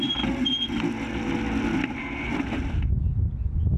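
Engine of a Super 7 racing roadster heard from its onboard camera, a fairly steady note with rushing noise. About three seconds in it cuts abruptly to a low rumble of wind on an outdoor microphone.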